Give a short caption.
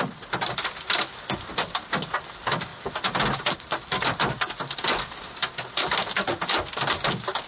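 Large hail and rain pounding on a Subaru Crosstrek's roof and windshield.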